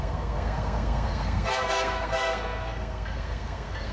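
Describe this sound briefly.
CSX SD50-3 locomotive's air horn sounding a series of short toots as the freight train approaches, over a steady low rumble.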